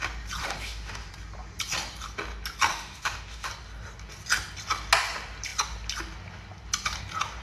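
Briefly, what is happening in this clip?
Thin, brittle ice crunching and crackling: a dense, irregular string of sharp snaps, with a few louder cracks scattered through.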